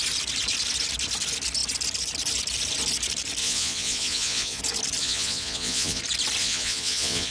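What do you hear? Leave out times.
Many bats chittering and squeaking together: a dense, steady mass of high-pitched chatter and fine ticks that never pauses.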